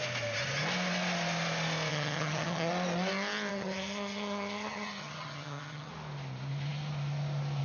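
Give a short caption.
Lada rally cars, a Lada 2107 and a Lada Niva, driven hard on a gravel stage. Their four-cylinder engines rev up and fall back again and again through gear changes and braking.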